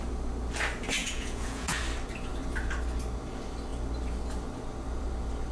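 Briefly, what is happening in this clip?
An egg tapped and cracked on the rim of a glass bowl.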